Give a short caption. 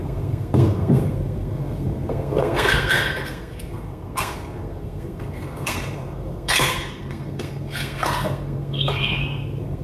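A cardboard product box being unpacked by hand: the inner box slid out and lids lifted, with scattered irregular taps, scrapes and rustles of cardboard and packaging, over a steady low hum.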